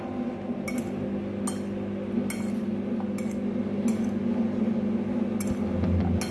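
A metal fork clinking against a ceramic plate while tossing soaked bread cubes, a sharp clink roughly every second.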